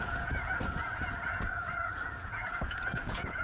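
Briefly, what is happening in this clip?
Snow geese calling: a dense, continuous chorus of overlapping high honks, with scattered knocks and bumps.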